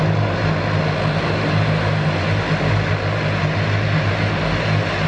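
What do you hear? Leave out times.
Propeller aircraft engines running.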